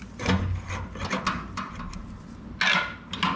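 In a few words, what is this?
hardware handling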